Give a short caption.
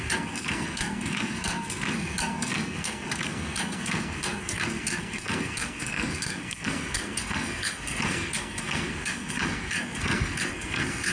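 CNC steel wire straightening and cutting machine running: its belt-driven straightening rotor and feed make a continuous mechanical sound.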